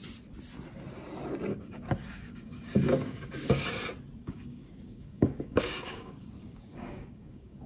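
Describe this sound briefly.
Hands handling Rolex watch boxes: cardboard and the green presentation box sliding and rubbing against each other, with a few sharp light taps and knocks as the box is handled and set down on a table.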